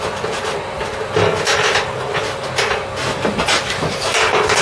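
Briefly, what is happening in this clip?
Repeated sharp clicks and light metallic clatter from a portable gas camp stove being handled and its burner lit with a hand-held lighter. A steady faint hum runs underneath.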